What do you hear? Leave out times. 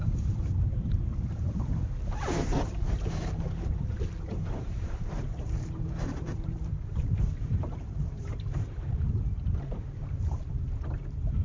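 Wind buffeting the microphone and water slapping against the hull of a small dinghy under way.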